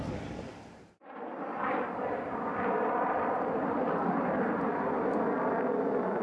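A warbird's piston engine running, faded out within about a second and a half. After a brief silence, aircraft piston engines come in and rise to a steady drone, here the Lockheed P-38F Lightning's twin Allison V-12s, heard running rather than starting.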